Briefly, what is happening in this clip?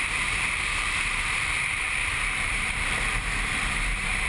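Open-cockpit Pescarolo prototype race car (300 hp) at speed, heard from the driver's helmet: a loud, steady rush of wind and engine noise, with the engine's pitch rising now and then as it accelerates.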